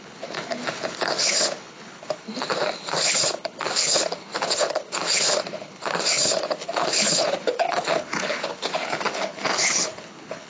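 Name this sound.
dog chewing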